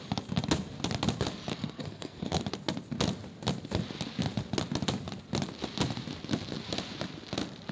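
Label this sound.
fireworks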